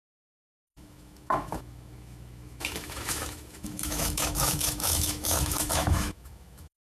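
Knife slicing through crisp roasted pork-belly crackling on a wooden board: a dense run of sharp crunching cracks from about three seconds in, stopping a little after six seconds, with a single sharp crack earlier.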